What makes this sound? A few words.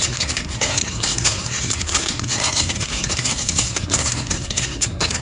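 aluminum foil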